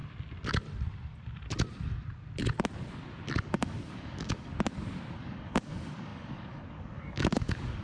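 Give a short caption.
Daytime aerial fireworks going off.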